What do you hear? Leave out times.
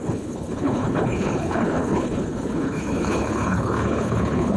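Suzuki scooter being ridden: its small engine running under road and wind noise.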